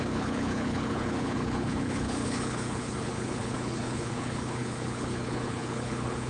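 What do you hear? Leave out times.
Wood-Mizer LT28 portable sawmill's engine idling steadily.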